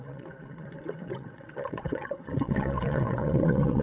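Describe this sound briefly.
Underwater ambience picked up by a submerged camera: water sloshing and gurgling around the housing, swelling and easing unevenly, with a few brief hissy patches.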